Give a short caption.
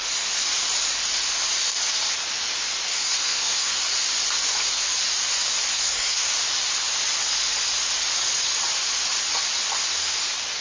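Steady hiss with a few faint clicks and ticks scattered through it.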